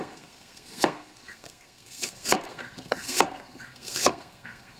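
Knife chopping on a cutting board: a series of single, sharp chops at an uneven pace, roughly one every half second to a second.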